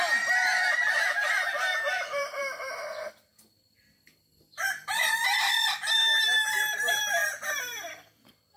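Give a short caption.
Several Kokok Balenggek roosters crowing: a crow just ending.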